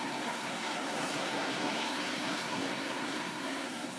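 Oxy-acetylene cutting torch flame hissing steadily as it plays over a steel plate, preheating the metal before the cut.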